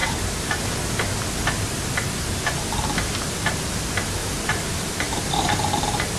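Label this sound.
clock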